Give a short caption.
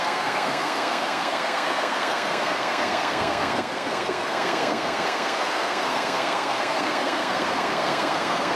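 Steady rushing of running water, an even noise with no call or knock standing out.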